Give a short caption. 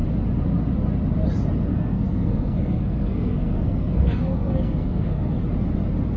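Steady cabin noise inside an Airbus A320-family airliner on final approach, the engines and airflow making an even low rumble.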